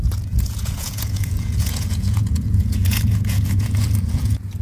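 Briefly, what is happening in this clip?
Hands plucking wild greens from grass: rustling and crisp snapping and tearing of stems and dry leaves in quick irregular crackles, over a steady low rumble.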